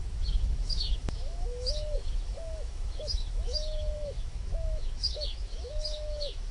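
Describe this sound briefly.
Birds chirping and singing.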